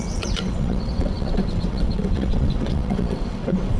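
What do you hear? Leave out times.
Steady low rumble of tyres and wind on a GoPro riding a bicycle along a paved path.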